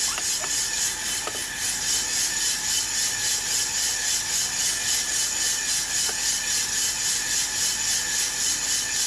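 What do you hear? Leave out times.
Aillio Bullet R1 V2 drum coffee roaster running, a batch of green coffee beans tumbling and rustling in the turning drum with a rapid, even swish over a steady hum. The beans are in the early drying phase, about a minute into the roast.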